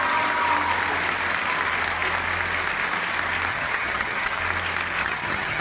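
Audience in an auditorium applauding steadily, many hands clapping at once.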